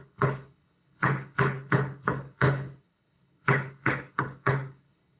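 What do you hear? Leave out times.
Large kitchen knife chopping cauliflower on a wooden cutting board.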